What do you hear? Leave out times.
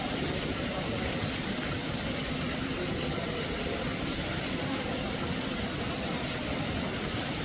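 Steady rush of a small waterfall splashing into a pool, with people's voices talking faintly underneath.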